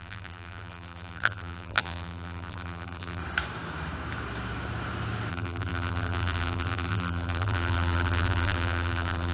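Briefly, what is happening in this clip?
Metal tools clicking and tapping against the parts of an automatic transmission clutch drum.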